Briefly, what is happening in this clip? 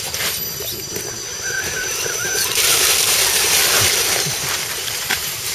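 Dry leaf litter crackling and rustling under the tyres of a 1:10 scale RC crawler as it climbs over logs.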